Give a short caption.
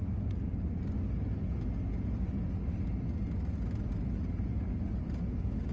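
Cabin noise of a Boeing 737-800 taxiing, heard from a seat over the wing: its CFM56-7B turbofan engines running steadily at low thrust under a deep rumble, with a faint steady whine above.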